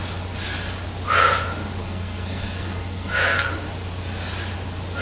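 A woman breathing out hard three times, about two seconds apart, once with each repetition of a dumbbell squat-and-row. A steady low hum runs underneath.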